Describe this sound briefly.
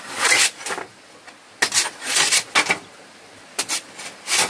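Bamboo being split with a knife and the split strips handled: a dense run of cracking and clattering wood.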